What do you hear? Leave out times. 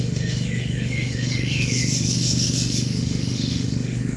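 Birds chirping and twittering in quick repeated calls, over a steady low hum.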